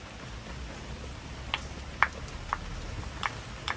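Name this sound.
utensils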